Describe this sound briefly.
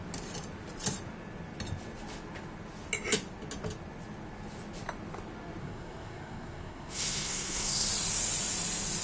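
A metal spatula and fork clink a few times as a waffle is lifted off the electric waffle maker.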